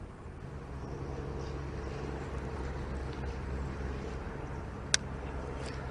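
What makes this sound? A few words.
trolling motor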